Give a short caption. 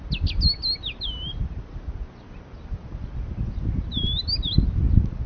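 Wild birds calling.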